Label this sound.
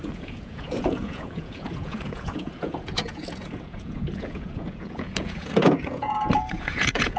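boat gear handling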